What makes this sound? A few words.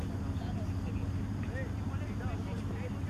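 hum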